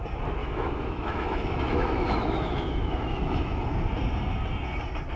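A-10 Thunderbolt II's twin TF34 turbofan engines during a high-G turn. The jet noise swells about one and a half seconds in, and the engine whine falls in pitch as the jet sweeps past.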